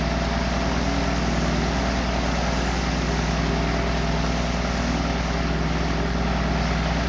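UL Power UL520iS six-cylinder, air-cooled aircraft engine idling steadily at about 1200 rpm, heard from inside the cockpit.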